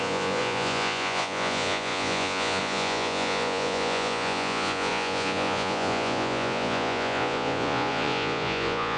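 Helicopter flying low overhead: steady, loud rotor and engine noise with a constant whine.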